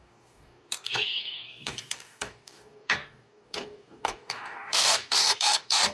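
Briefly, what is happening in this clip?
Hand ratchet clicking on a 10 mm bolt of an EV front-motor oil pump, among clinks and rattles of hand tools.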